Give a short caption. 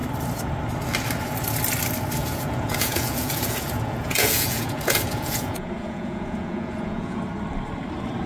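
A metal utensil clinking and scraping against a stainless-steel cooking pan holding rice in water.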